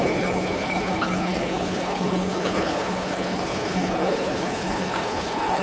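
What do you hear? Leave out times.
SMRT C151 metro train standing at an underground platform and starting to pull away: a steady low electrical hum.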